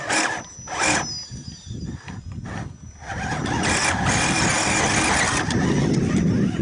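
Electric drivetrain of an RC scale crawler (Defender 90 body on a Gelände II chassis) whining as it climbs over limestone rock, with the tyres scraping on the stone. It comes in a few short bursts at first, then runs steadily for about three seconds from around the middle.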